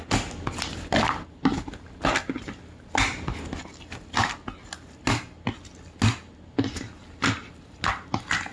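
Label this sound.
slime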